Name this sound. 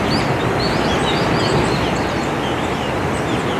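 bird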